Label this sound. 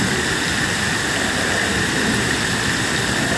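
background noise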